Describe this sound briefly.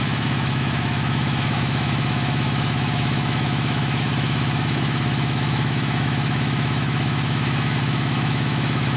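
Engine of a tractor-mounted sawmill running steadily at an even speed, with a constant low hum and no pauses.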